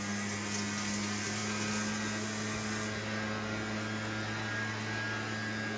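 Leaf blower engine running steadily, a continuous machine drone.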